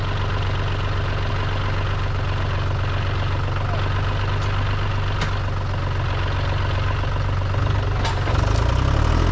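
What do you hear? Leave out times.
John Deere utility tractor's diesel engine idling steadily.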